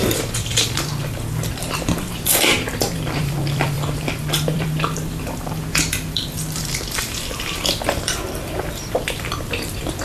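Two people biting and chewing crispy fried chicken wings: scattered faint crunches and wet mouth sounds, with one sharper crunch about two and a half seconds in.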